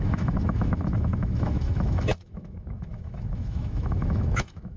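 A vehicle driving through tall grass and weeds: a heavy low rumble of engine and wind, with rapid ticking and slapping of stalks against the front. Twice, about two seconds in and again near the end, a sharp snap comes and the rumble drops away suddenly, then builds back up.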